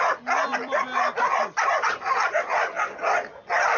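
Young dogs barking rapidly and without let-up in a crowded van, about three or four barks a second.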